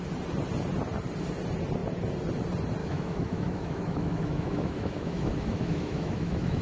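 Wind buffeting the microphone over the rush of churning sea water along a cargo ship's hull, with a steady low hum underneath.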